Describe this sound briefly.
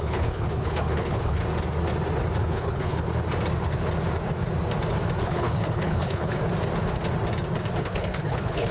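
1955 Chevrolet 3100 pickup truck driving, heard from inside the cab.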